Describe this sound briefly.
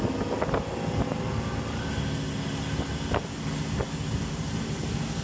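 The 300 hp MerCruiser 350 MAG V8 sterndrive of a 2008 Sea Ray 240 Sundeck running steadily with the boat under way, with wind on the microphone.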